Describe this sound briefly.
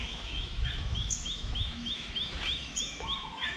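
Birds chirping.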